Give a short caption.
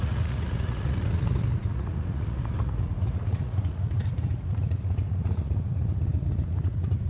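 Outdoor street ambience at a road intersection.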